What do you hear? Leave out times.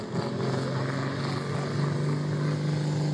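A pulling tractor's engine running hard at high, steady revs under full load.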